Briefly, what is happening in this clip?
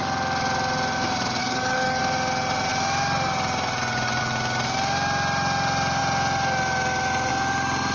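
Case garden tractor's engine running steadily as it drives and pushes dirt with a front loader bucket, with a high whine that wavers slightly in pitch.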